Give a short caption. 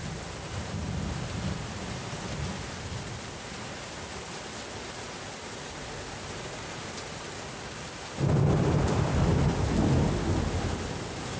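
Thunderstorm.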